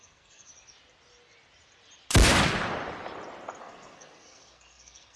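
A single loud gunshot about two seconds in, its echo dying away over about two seconds.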